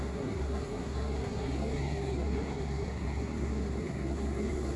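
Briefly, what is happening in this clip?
Two coupled Class 170 Turbostar diesel multiple units idling.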